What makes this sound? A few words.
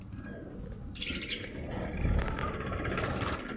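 budgerigar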